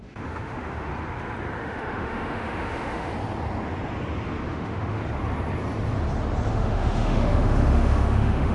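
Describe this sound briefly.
Street traffic noise, with a car passing close.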